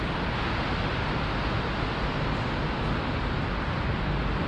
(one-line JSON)
{"title": "Oberkassel, Düsseldorf, Deutschland - Düsseldorf, gutted former church", "date": "2012-11-23 16:40:00", "description": "Inside a former church, that has been gutted and opened on the wallside for a complete reconstruction. The sound of traffic from the nearby highway and rain dripping on and in the building.\nThis recording is part of the exhibition project - sonic states\nsoundmap nrw - sonic states, social ambiences, art places and topographic field recordings", "latitude": "51.24", "longitude": "6.74", "altitude": "41", "timezone": "Europe/Berlin"}